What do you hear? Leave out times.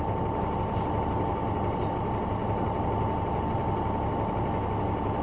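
Caterpillar C9 diesel engine of a 2004 Neoplan AN459 articulated bus running at a steady speed, heard from inside at the back of the bus. A steady high whine sits over the engine throughout.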